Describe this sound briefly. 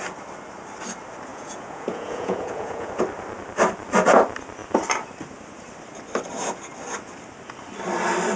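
Wooden column staves and thin splines being handled and slid together dry.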